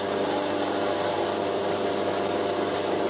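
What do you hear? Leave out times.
Homemade electric sawdust grinder running steadily while wood shavings are fed into it: a continuous grinding rush over a steady motor hum.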